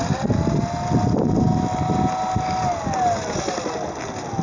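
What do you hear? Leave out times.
Electric motor and propeller of a small radio-controlled P-51 Mustang model whining, its pitch rising and falling with the throttle.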